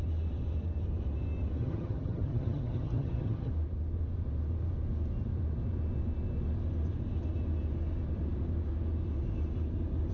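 Steady in-cabin rumble of a car being driven along the highway: low engine and tyre-on-road noise.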